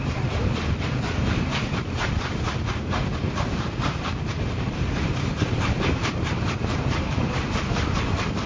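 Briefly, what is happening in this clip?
Steam locomotive 60163 Tornado, a three-cylinder Peppercorn A1 Pacific, working hard as it pulls its train away. Its exhaust gives a rapid, steady beat over a heavy rumble, heard from a carriage window, with the coaches' wheels clattering over the track.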